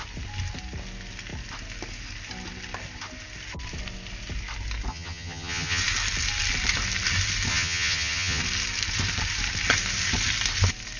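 Egg-coated rice sizzling in a hot pan of butter-fried bacon, onion and garlic, with the scrape and clatter of a spoon and spatula stirring it. The sizzle grows louder about halfway through, then drops back near the end.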